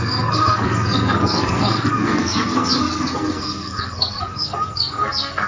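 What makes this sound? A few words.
bird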